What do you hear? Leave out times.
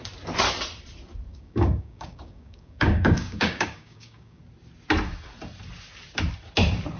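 Plastic push-type retaining clips being pressed by hand into a Toyota Sienna's plastic under-engine shield: an irregular series of sharp clicks and knocks, with brief rustles of the plastic panel being handled in between.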